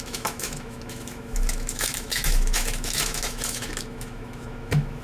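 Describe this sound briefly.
Plastic wrapping of a trading card box and its card packs being torn and crinkled by hand, in irregular bursts with quiet gaps and a few sharp clicks.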